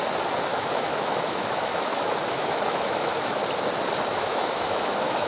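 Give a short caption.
Steady rush of flowing stream water, even and unbroken.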